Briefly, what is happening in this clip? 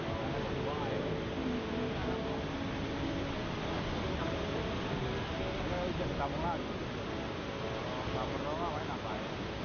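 Steady rushing of water from the waterfalls cascading beneath the trestle and around the passing riverboat, with faint voices of other passengers underneath.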